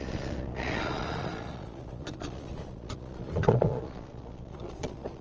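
Cabin noise inside a van: a rising and falling scraping rush about half a second in, then a series of knocks and clicks, the loudest about three and a half seconds in.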